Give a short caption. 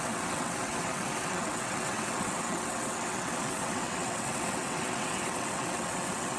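Gas blowtorch burning steadily against a scooter exhaust muffler, with flames from the carbon burning out inside: an even, unbroken rushing noise.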